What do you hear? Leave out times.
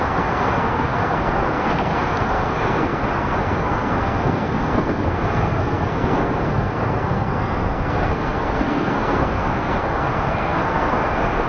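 Railcar mover's engine running as it comes slowly along street track, a steady rumble.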